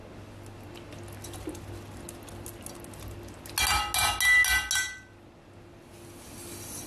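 Metal mesh strainer rapped about six times in quick succession against the rim of an enamelled pot, making sharp ringing clinks as it knocks out tangerine peels.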